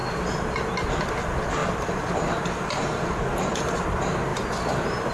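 A metal spoon beating eggs into milk in a bowl: irregular light clicks and taps of the spoon against the bowl over a steady hiss.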